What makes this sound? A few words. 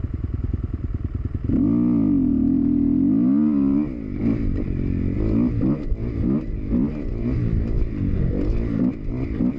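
dirt bike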